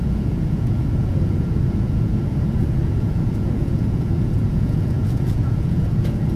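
Steady low drone of an airliner cabin in descent: jet engine and airflow noise heard from inside the plane.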